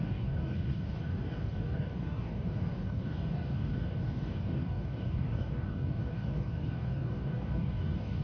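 Steady cabin noise inside a Boeing 737-800 on its landing approach, heard from a window seat over the wing: a loud low rumble of the CFM56-7B jet engines and rushing air, with a faint steady whine above it.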